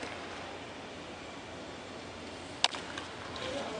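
Steady, even background ambience of the ballpark broadcast, with one short sharp click a little under three seconds in.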